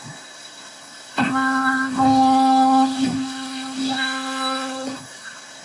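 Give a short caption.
CNC router spindle running as its bit cuts into a square wooden blank turned on a rotary fourth axis.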